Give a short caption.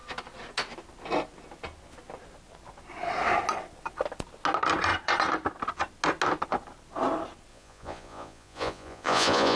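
Sheet-metal trim being handled and bent on a hand-operated bending brake: intermittent clanks and knocks of the brake's parts.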